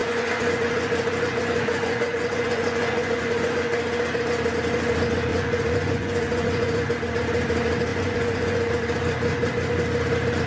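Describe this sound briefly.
Polaris Indy XLT three-cylinder two-stroke snowmobile engine idling high and steady at an unchanging pitch, freshly revived and running on fuel after sitting for years.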